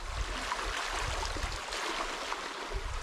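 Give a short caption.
Small sea waves lapping and trickling against a rocky shore, a steady uneven wash of water.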